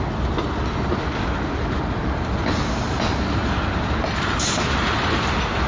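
Freight train's tank cars and open-top freight cars rolling past: a steady rumble of wheels on rail, broken by several sharp clacks from the wheels in the second half.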